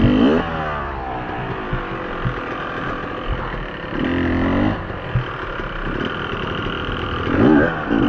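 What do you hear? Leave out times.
A Beta enduro dirt bike's engine revving up and down continuously as it is ridden over rough, rocky ground, with several hard bursts of throttle, and the bike clattering and knocking over the rocks.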